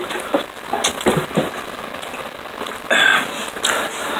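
Soft sounds of a person eating chicken: small clicks and faint chewing, with one short, loud noise about two and a half seconds in.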